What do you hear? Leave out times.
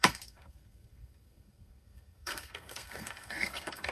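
Hands handling a doll's plastic and cardboard packaging.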